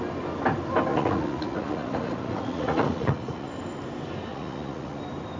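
Running sound heard inside a JR 117 series 100-subseries electric train: a steady rumble with a cluster of sharp wheel clacks over rail joints in the first half, then a smoother, slightly quieter run.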